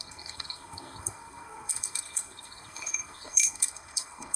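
Scattered sharp metallic clicks and clinks of cylinder head bolts and washers being handled and lifted out of an engine's head, the loudest about three and a half seconds in.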